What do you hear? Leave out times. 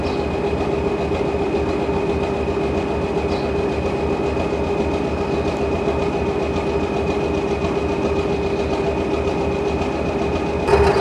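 Class 205 'Thumper' diesel-electric multiple unit idling.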